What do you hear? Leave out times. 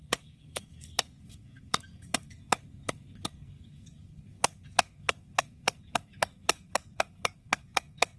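Meat cleaver chopping on a round wooden chopping board.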